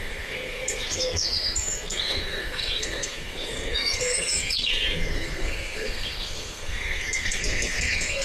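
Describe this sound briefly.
Dawn chorus: many birds singing and calling at once.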